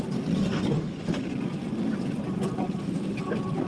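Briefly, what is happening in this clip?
A column of cruiser motorcycles riding past at parade pace, their engines blending into a steady, continuous low drone.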